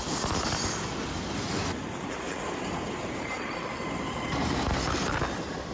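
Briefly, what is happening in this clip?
BNSF double-stack intermodal freight train passing close by, its steel wheels clattering and rumbling over the rails. A thin, high-pitched wheel squeal runs through most of it as the wheel flanges grind on the curving track.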